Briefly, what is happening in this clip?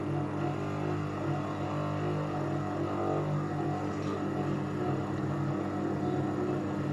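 A geared 12 V DC motor running steadily at a steady level, powered by a 12 V battery charger whose mains feed comes through a lighting dimmer at maximum. The charger's transformer hums from the DC the dimmer injects into the AC supply, and a 40 W lamp is wired in parallel to reduce the buzzing. The motor's noise resonates through a metal grill and the cabinet.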